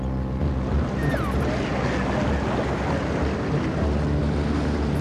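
Boat engine running steadily under the rush of rough sea and wind buffeting the microphone.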